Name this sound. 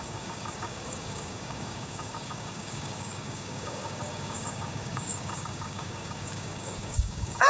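rooster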